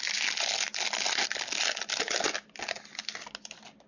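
Plastic wrapper of a Donruss basketball trading-card pack crinkling as it is torn open and handled. There is a dense crackle for about two and a half seconds, then a few scattered crinkles.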